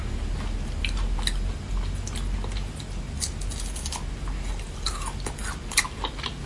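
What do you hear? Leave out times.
A person nibbling the chocolate coating off a Kit Kat wafer finger and chewing, faint, with scattered small crisp clicks from the bites.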